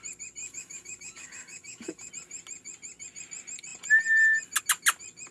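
Nestling songbirds begging with a fast, steady run of high chirps, several a second. About three and a half seconds in there is a short steady whistled note, then a few sharp clicks.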